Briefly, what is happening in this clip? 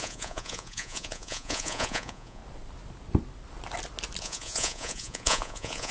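Foil wrappers of Panini Prizm baseball card packs crinkling and tearing as they are ripped open, in irregular bursts with short lulls between.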